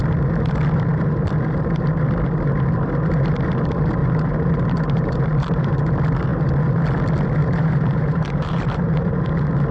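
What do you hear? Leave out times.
Wind rushing over a bicycle-mounted camera's microphone at about 17–18 mph: a steady low rumble mixed with tyre and road noise, and scattered small clicks and knocks.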